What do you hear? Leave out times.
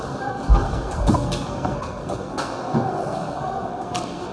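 Ice hockey play in a rink.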